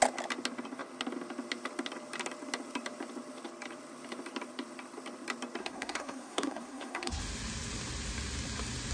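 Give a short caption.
Kimchi fried rice sizzling in a frying pan while a spatula stirs and scrapes it, with small clicks of the spatula on the pan.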